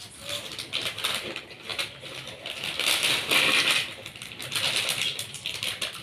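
Crinkling of a plastic snack packet being handled and shaken, a dense crackle that is loudest about halfway through.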